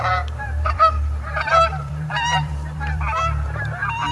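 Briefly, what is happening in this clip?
A flock of geese flying overhead, many birds honking at once in a steady overlapping chorus. A steady low rumble runs underneath.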